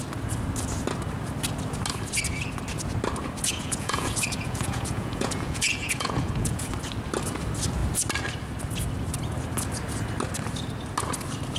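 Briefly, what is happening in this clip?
Tennis ball struck by rackets in a net volley drill.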